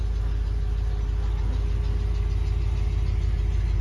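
A car engine idling: a steady low rumble.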